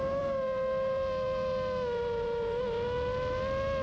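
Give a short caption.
FPV quadcopter's brushless motors and propellers whining steadily.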